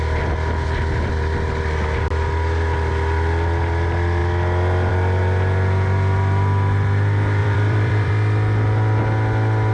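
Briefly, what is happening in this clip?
Tohatsu 25 hp outboard motor running with the boat under way.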